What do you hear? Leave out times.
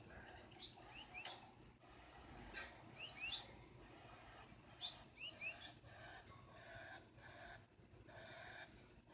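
Gouldian finches calling: about eight sharp, high chirps, each a quick run of two or three notes, with fainter buzzy chatter between them. This is the hen fussing at her mate from inside the nest box.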